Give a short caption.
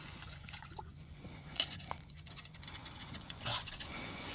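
Water splashing and trickling close to a kayak as a tired hooked shark is brought in alongside, with several louder splashes at irregular moments.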